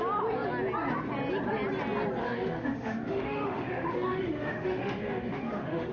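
Crowd chatter: many people talking at once, overlapping voices with no single one standing out.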